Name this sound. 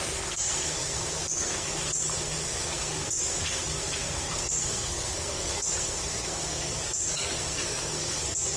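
animal chirp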